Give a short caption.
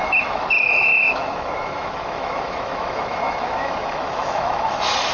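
Fire rescue truck maneuvering into place with its engine running.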